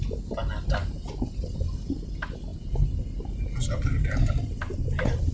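Low rumble of a car's engine and road noise heard inside the cabin while it drives slowly in traffic, with scattered light clicks and faint indistinct voices in the second half.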